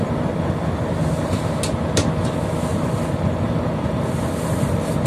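Volvo 460's diesel engine idling steadily, heard from inside the cab. A few sharp clicks a little after one and a half seconds in come from the dashboard's traction-control switch being held and released.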